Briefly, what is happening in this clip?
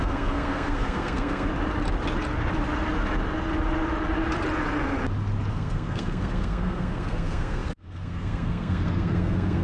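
Lectric XP e-bike's hub motor whining under power, its pitch climbing with speed and holding.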